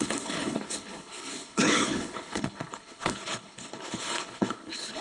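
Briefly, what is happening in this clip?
Handling noises as a partly skinned gray fox is flipped over on a wooden table.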